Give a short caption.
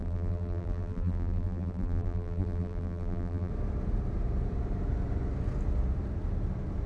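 Steady road noise inside a car cruising at highway speed: tyre rumble with the engine's hum, unchanging throughout.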